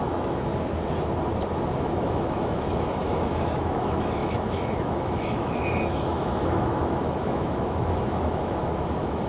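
Steady road and engine noise inside the cabin of a moving car.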